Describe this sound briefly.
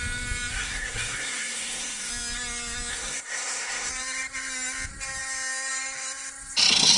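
Wet tile saw cutting through a thunder egg.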